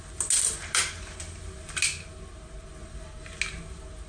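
A comb being run through freshly flat-ironed bangs, giving a few short, sharp scrapes and clicks: two close together about half a second and a second in, another about two seconds in, and a faint one near the end.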